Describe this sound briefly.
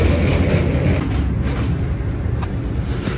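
Loaded shopping cart rolling across a concrete garage floor: a steady rattling rumble of wheels and basket.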